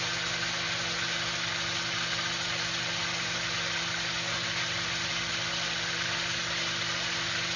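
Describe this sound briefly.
Blue crabs sizzling as they fry in hot oil in a wok, an even hiss over a steady low hum, with a few light clicks of the spatula against the wok.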